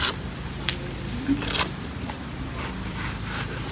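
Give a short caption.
Canvas roll-up awning on a pickup's roof rack being unpacked and unrolled by hand.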